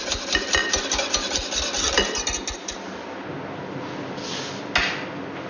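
Wire whisk beating herb mayonnaise in a copper saucepan, rapid metal strokes against the pan that stop about three seconds in. A single light clink follows near the end.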